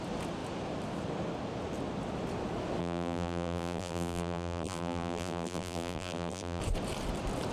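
Steady hiss of nor'easter wind and blowing precipitation, with a scatter of sharp ticks that come more often in the second half.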